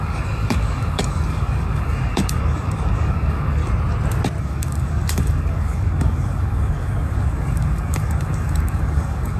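Sharp wooden cracks and pops from a campfire and dry sticks being handled over it, about seven of them at uneven gaps, the loudest about four seconds in, over a steady low rumble.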